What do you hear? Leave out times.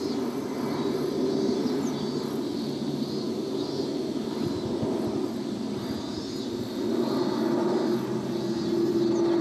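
Jet engine noise from a Boeing 777 airliner passing high overhead.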